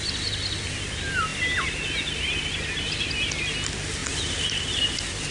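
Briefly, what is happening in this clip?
Wild birds calling together: overlapping chirps and trills.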